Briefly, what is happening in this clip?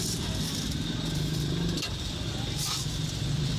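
Frying hiss from a hot flat steel griddle with a bun toasting on it, over steady traffic noise, with occasional sharp clicks of a metal knife and spatula on the steel.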